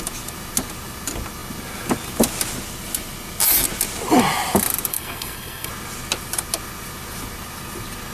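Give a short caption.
Plastic cable tie being pulled tight on wiring.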